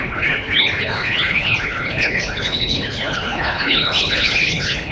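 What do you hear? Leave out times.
Several caged white-rumped shamas singing at once: a dense, unbroken mix of rapid whistles, trills and chattering phrases from competing birds.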